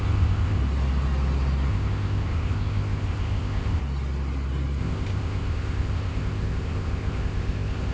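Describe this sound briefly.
Farm tractor's diesel engine running steadily at low revs, driving a loaded TMR mixer wagon as it unloads feed out of its side door, heard from inside the tractor cab.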